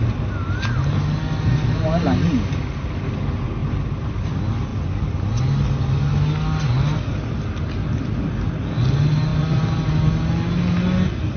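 A motor vehicle's engine humming and rising in pitch three times, each rise ending in a drop, like accelerating through the gears, with faint voices in the background.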